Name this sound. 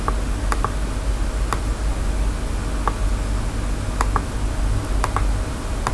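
computer keyboard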